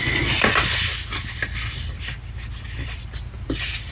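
Paper pieces and a grid stamping mat sliding and rustling on a tabletop as they are handled, with a few small taps in the first second or so, then only faint handling noise.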